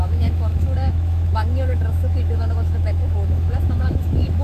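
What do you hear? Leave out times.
A speedboat's engine runs under way with a loud, steady low drone, and a woman talks over it throughout.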